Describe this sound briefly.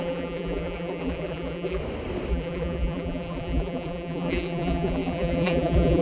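Riding noise from a bicycle on a paved trail: wind rushing over the microphone with a low rumble from the tyres.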